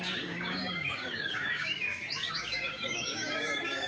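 Several caged white-rumped shamas (murai batu) singing at once: a dense, unbroken tangle of rapid, overlapping whistles and chirps.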